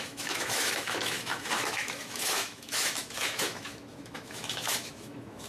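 Brown paper wrapping being torn and crumpled off a package, crinkling and rustling in irregular bursts.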